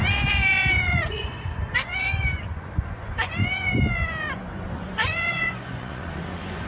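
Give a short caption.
A cat meowing repeatedly.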